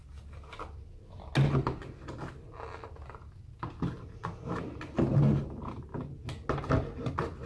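Handling noise of a plastic airsoft rifle being moved about and set down into its cardboard box: a sharp knock about a second in, then a run of lighter knocks and rubs.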